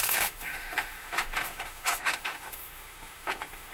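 A tarot deck being riffle-shuffled and bridged: a rapid flutter of cards in the first half-second, then scattered snaps and taps as the cards are shuffled by hand.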